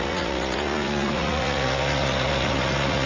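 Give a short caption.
Ducati race motorcycle engine at racing speed under the onboard camera, with wind rushing over the microphone.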